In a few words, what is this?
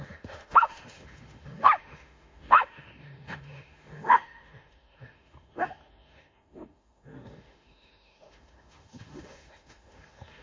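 dog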